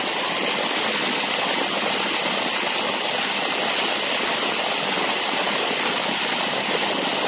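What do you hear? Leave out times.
Flathead Briggs & Stratton single-cylinder engine driving a homemade belt-drive motorized bicycle at road speed, under heavy wind rush on the microphone.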